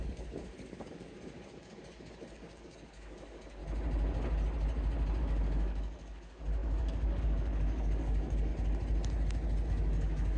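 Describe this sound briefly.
The small engine of a loch passenger boat running under way, a steady low throb.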